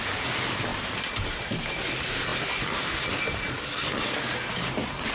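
Fabric scooter cover rustling and scraping steadily as it is tugged and fitted over the scooter, with scattered light knocks.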